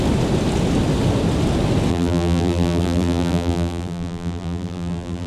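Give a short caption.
Steady rushing of water from a thin waterfall pouring down a sea cliff, with ocean surf behind.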